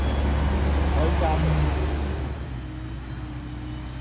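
Claas self-propelled forage harvester's engine running as it drives past, a deep steady hum. It gets quieter about two and a half seconds in as the machine moves away.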